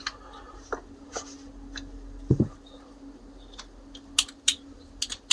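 Small clicks and taps of 3D-printed plastic parts, a metal rod and a spring handled and fitted together by hand. There is one duller knock about two and a half seconds in, then a quick run of sharp clicks near the end, over a faint steady hum.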